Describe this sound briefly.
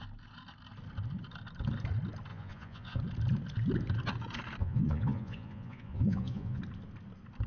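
Muffled sound picked up by a GoPro in its underwater housing at about 60 m.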